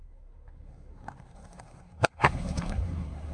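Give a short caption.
Car tyre rolling slowly over bowls of crunchy ring cereal, with many small crackles and crunches over the car's running engine. After a sudden cut it goes quieter.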